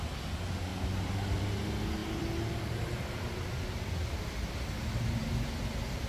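Busy street traffic: a steady rumble of car engines and tyres, with the engine hum of passing vehicles coming and going.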